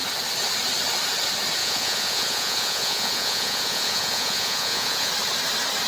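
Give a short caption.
Small waterfall cascading over rocks into a stream: a loud, steady rush of falling water.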